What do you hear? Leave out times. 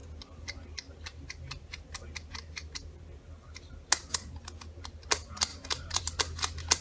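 Fender Mustang pickup slide switches clicking as they are flicked back and forth by hand to work freshly sprayed cleaner into them; these switches had not been working right.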